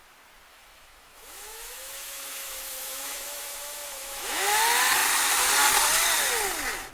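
Chainsaw revving up and down: a whine that holds steady, then rises and falls over a hiss, louder in the second half. It starts about a second in and cuts off abruptly near the end.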